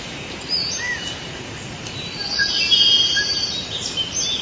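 Jungle ambience: several birds calling with short whistles and trills over a steady background hiss, busiest about halfway through.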